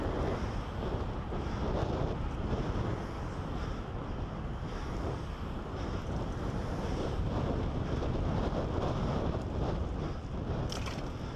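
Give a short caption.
Wind rushing over the microphone of a camera on a moving bicycle, a steady loud rush.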